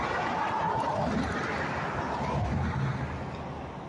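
Road traffic: cars passing, a steady rush of tyre and engine noise that grows fainter over the few seconds.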